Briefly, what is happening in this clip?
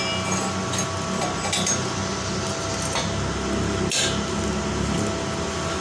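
Thin steel strips of a hexagonal paving-block mould clinking and knocking against each other as they are handled and fitted, about seven sharp metallic clinks with a short ring.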